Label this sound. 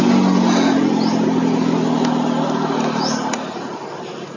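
vehicle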